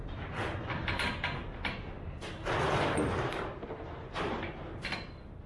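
Metal-on-metal scraping and clicking from a unistrut channel bar and its captive nut being slid and handled: several short clicks and knocks, with a longer scrape about two and a half seconds in.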